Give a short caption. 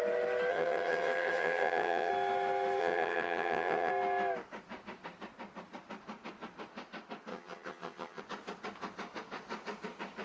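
Steam locomotive C12 66, a C12-class tank engine, working with rapid, even exhaust chuffs.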